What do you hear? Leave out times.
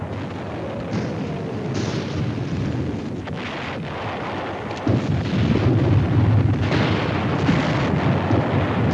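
Artillery fire as a continuous low rumble, with scattered sharp cracks of gunfire.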